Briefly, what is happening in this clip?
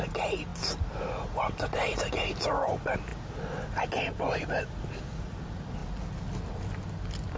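Close-miked biting and chewing of a grilled chicken sandwich.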